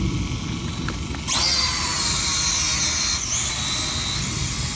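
Holy Stone F181G quadcopter's small electric motors and propellers spinning up sharply about one and a half seconds in, a high multi-toned whine as it lifts off and flies, dipping briefly in pitch and recovering, over a steady low rumble.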